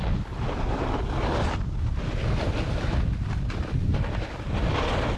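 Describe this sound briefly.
Wind buffeting the camera's microphone at speed.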